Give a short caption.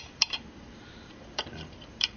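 Metal wrench working a bolt on a motorcycle: irregular sharp metallic clicks and taps of the wrench against the bolt and the chrome around it.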